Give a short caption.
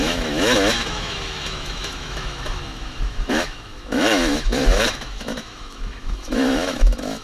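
KTM 250 XC two-stroke dirt bike engine revving up and down in repeated throttle bursts as it is ridden hard over rough ground.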